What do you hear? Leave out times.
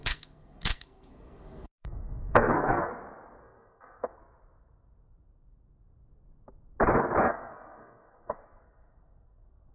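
Stark Arms G17 Gen4 gas-blowback airsoft pistol firing.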